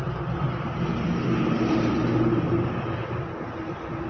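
A mass of honeybees buzzing on the comb: a steady hum made of many wavering pitches.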